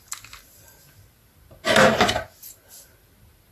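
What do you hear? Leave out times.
Scissors snipping and tearing a plastic piping bag and the cellophane crinkling as it is handled, in several separate bursts with quiet gaps.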